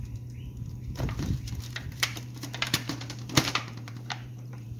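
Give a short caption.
Irregular clicks, knocks and scrapes of a metal fork against a thin disposable aluminium foil pan as the meat in it is moved about.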